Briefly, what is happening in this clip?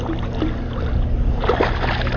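Hooked striped bass splashing at the surface beside the boat hull as it is reeled in, a few irregular splashes, over a steady low hum.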